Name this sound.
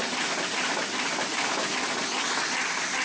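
paper folder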